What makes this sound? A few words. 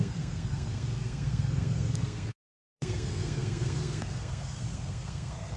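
background noise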